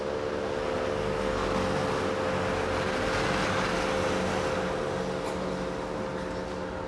Traffic Sound, Next to the tracks
Zoom H4n +Rode NT4
Banqiao District, New Taipei City, Taiwan